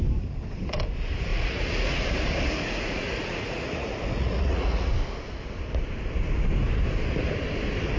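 Wind buffeting the microphone over the steady wash of surf breaking on a beach, with a single sharp click about half a second in.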